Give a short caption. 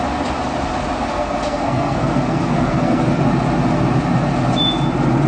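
Traeger pellet grill running at cooking temperature.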